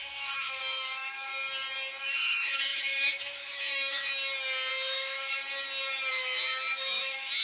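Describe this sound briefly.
Dremel rotary tool running at high speed with its whine wavering as the spinning bit sands and contours the edge of a Kydex sheath, with gritty sanding noise that swells each time it bites into the plastic.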